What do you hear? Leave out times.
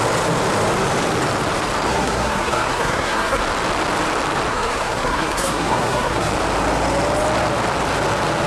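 Tatra 8x8 trial truck's diesel engine running steadily as it crawls through a deep mud pit, with rain hissing over it.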